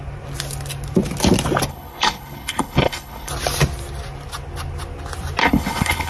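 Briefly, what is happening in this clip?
Paper and crafting supplies being handled: several sharp taps and rustles.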